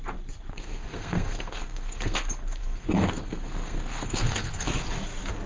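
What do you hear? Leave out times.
Scattered footsteps, shuffling and small knocks as people walk into a small room and sit down on a couch.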